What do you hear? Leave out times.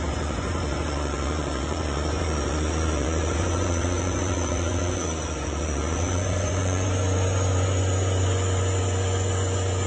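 Isuzu 6WG1 inline-six common-rail diesel engine running steadily with a deep hum.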